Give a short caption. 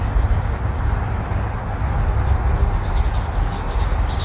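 Paintbrush rubbing fabric paint into a denim jacket, over a steady low background rumble.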